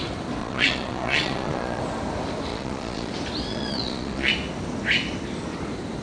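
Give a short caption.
Forest birds calling.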